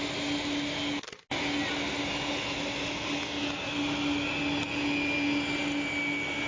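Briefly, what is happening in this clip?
Bombardier Dash 8 Q400's Pratt & Whitney PW150A turboprops droning as it climbs away after takeoff: a steady hum under a high hiss.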